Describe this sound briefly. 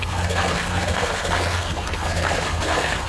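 Water trickling and dripping, with a steady low hum underneath.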